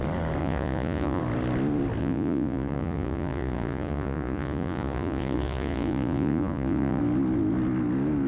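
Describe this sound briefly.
Racing enduro motorcycle engine at hard throttle, heard close up from an onboard camera, its revs rising and falling continually as the rider accelerates and backs off.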